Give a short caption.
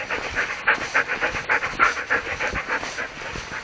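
A dog panting rapidly and rhythmically, close to the microphone.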